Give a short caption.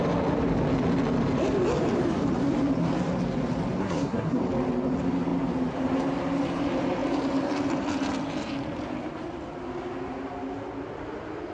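A pack of late model stock cars running past on the short track, several V8 engines overlapping with pitch rising and falling.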